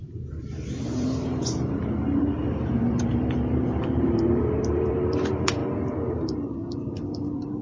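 A motor vehicle engine accelerating, its pitch climbing in steps over several seconds, then dropping and holding steady from about six and a half seconds in. A few sharp clicks of pliers on the mold come over it.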